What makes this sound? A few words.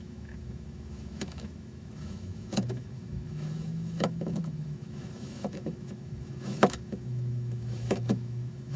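knife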